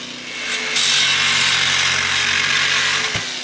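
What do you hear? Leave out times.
Corded power saw cutting the chimney hole through ribbed steel roof sheeting.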